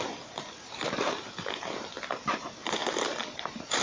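Footsteps crunching on the forest floor, with twigs crackling and branches brushing as someone pushes through dense undergrowth: faint, irregular crackles and rustles.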